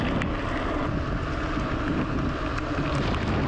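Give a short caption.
Loud, steady wind rushing over the microphone of a camera on a bicycle coasting fast downhill, with rumble from the road.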